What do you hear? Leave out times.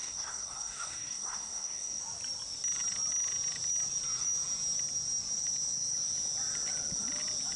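Steady high-pitched drone of forest insects chirring.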